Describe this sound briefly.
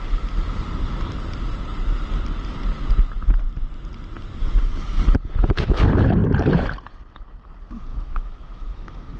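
Sea water splashing and sloshing around a surfboard, with wind buffeting the microphone.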